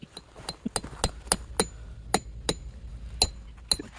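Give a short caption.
Metal tent pegs being hammered into the ground: about a dozen sharp, ringing metallic strikes at an uneven pace.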